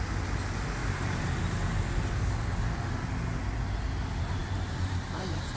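Steady low rumble of road traffic, with no single vehicle standing out.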